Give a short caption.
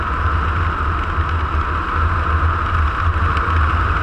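Steady drone of a small aircraft's motor and propeller, mixed with wind rushing over the camera mounted on it, holding an even level as the aircraft descends to land.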